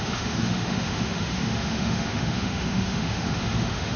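A saucepan of tea water at a hard, rolling boil, giving a steady bubbling hiss with a low rumble underneath.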